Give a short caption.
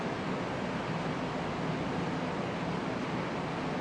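Steady, even hiss-like noise with a faint low hum underneath and no other events.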